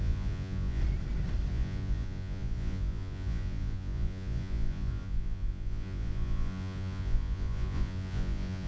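Vehicle driving on a snow-covered road, heard inside the cabin: a steady low rumble of engine and tyres.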